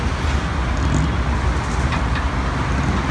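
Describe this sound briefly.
Steady road-traffic noise with a low rumble.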